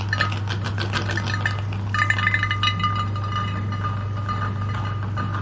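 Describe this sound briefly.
Light clinks and taps of firm jelly pieces knocking against a glass bowl as they are handled, over a steady low hum.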